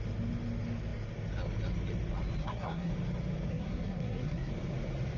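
Vehicle engine and road noise heard from inside the cab while driving: a steady low hum whose engine note shifts a little in pitch.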